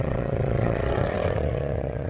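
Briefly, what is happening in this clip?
ATV engine running under way, its pitch rising and falling as the throttle is worked, over a steady rush of noise.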